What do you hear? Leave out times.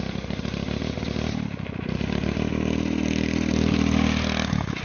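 Motorised drift trike's small engine running under throttle while its sleeved rear wheels slide and scrape over asphalt.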